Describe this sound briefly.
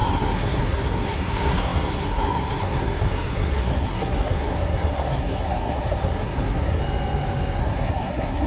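Semboku Rapid Railway 5000 series electric train running between stations, heard inside the passenger car: wheel and track rumble with the thin whine of its Hitachi GTO-VVVF inverter traction motors.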